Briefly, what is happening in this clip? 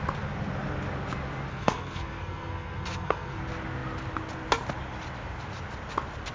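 Tennis ball struck back and forth in a baseline rally on a clay court.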